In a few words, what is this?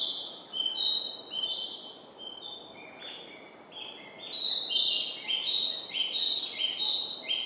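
bird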